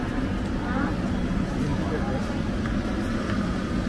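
Street ambience: indistinct voices of passers-by over a steady low hum.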